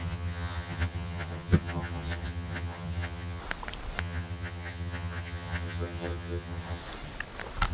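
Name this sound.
ambience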